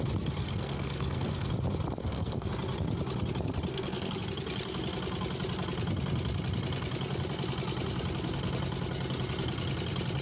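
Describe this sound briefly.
Fishing boat's engine idling steadily, a low, even drone.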